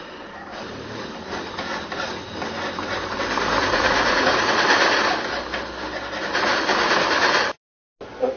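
A jeweller's soldering torch flame hissing steadily on a silver ring as it is heated for soldering, growing louder about three seconds in and dying away shortly before a sudden cut near the end.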